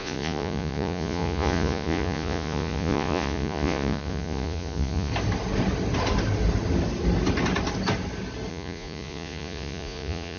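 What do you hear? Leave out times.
Electric streetcar running along its rails, heard from inside the car.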